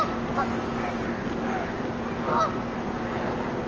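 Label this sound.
animal calls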